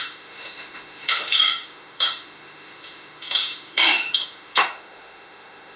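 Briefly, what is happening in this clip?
Metal fork clinking and scraping against a ceramic bowl as raw shrimp are tossed with salt and black pepper.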